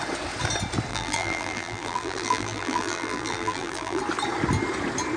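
Cattle wading through floodwater, legs splashing in the moving water, with the bells on the herd clanking irregularly.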